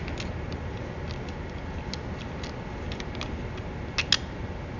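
Mostly near silence with faint, scattered small clicks of a Phillips screwdriver and plastic parts as the screws are worked out of a plastic handlebar display mount, with two sharper clicks in quick succession about four seconds in.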